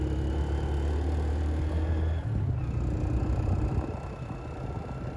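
Motorcycle engine of a sidecar tricycle running while under way, with road and wind noise; the engine note shifts about halfway through.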